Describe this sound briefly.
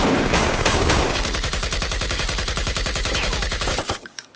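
Gunfire.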